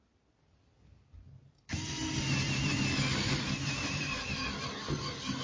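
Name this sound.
electric drill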